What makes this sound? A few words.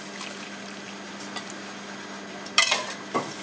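ladle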